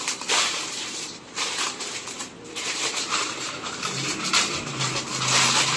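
Clear plastic garment packet crinkling and rustling as it is handled and opened, in irregular crackles that grow louder near the end.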